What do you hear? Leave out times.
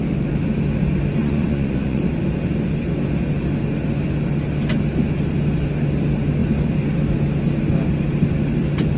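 Steady cabin noise of a Boeing 737-800 taxiing, heard from inside the cabin: its CFM56 engines at low taxi power and the air-conditioning packs make an even drone with a low hum, and a few faint ticks.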